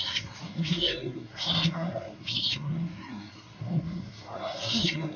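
Budgerigar nestlings begging while being fed in the nest box: short, high chirps repeating about once a second over a lower, rhythmic pulsing.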